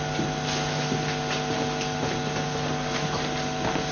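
Steady electrical mains hum, several fixed tones over a faint hiss, with a few faint clicks and knocks scattered through it.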